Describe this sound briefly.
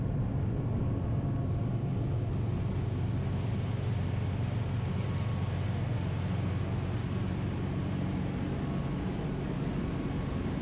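Motorboat underway: the engine runs with a steady low hum, under the rush of water along the hull and wake and wind buffeting the microphone. The mix of engine and water shifts a few times.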